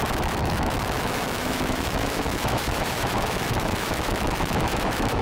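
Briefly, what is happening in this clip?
Off-road vehicle engine running steadily while riding a dirt trail, with wind buffeting the microphone. Loud throughout.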